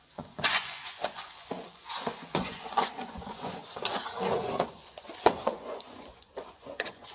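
Scattered knocks, clicks and rustling from people moving and handling things close to a police body camera.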